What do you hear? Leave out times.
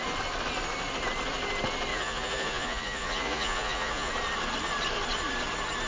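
Electric pencil sharpener whirring steadily with a pencil held in it: a continuous motor whine whose pitch wavers a little, over a repeating grinding.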